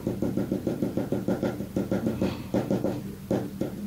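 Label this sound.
pencil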